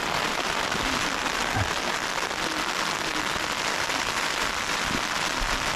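Heavy rain lashing down on a tent's flysheet, heard from inside the tent, getting a little louder as it goes.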